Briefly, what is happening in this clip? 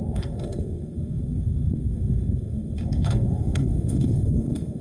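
Handling of a spring-piston air rifle as it is lifted and settled onto a shooting rest: scattered light clicks and knocks over a low rumble.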